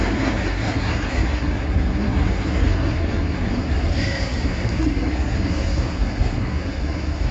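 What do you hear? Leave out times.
Double-stack intermodal freight cars rolling over a stone arch bridge: a steady rumble of steel wheels on rail, with faint high wheel squeals a few times.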